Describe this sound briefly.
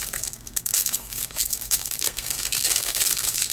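Plastic card packaging crinkling and tearing as it is handled and torn open.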